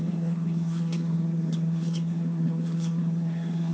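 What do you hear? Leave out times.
A steady engine-like hum.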